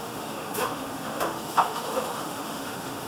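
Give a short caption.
Dishes being washed in a kitchen sink: plates and utensils clink and knock at irregular intervals over the steady hiss of running tap water.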